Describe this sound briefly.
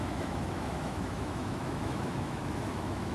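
Steady rushing of a river running high with spring runoff.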